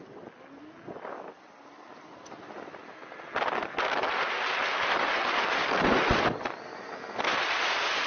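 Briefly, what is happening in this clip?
Wind rushing over the microphone of a camera riding on an electric scooter as it speeds up, growing louder with speed.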